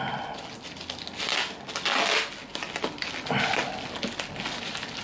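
Plastic bubble wrap crinkling and crackling as it is handled and slit open with a small knife, with sharper crackles about one and one and a half seconds in.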